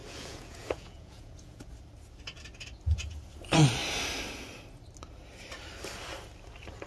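Filter clamp working an engine oil filter loose: a few sharp clicks of the tool and a low knock. About three and a half seconds in there is a loud sudden sound that slides down in pitch, with about a second of hiss after it.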